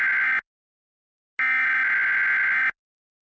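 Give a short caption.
Emergency Alert System tones for a flood warning: three short equal bursts of warbling data tones.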